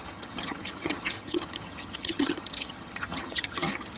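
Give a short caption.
A horse biting off and chewing a carrot.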